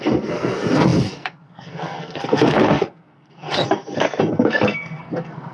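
Long cardboard shipping box being rummaged in and tipped up, the cardboard scraping and rustling with a few light knocks from items inside, in three separate bursts.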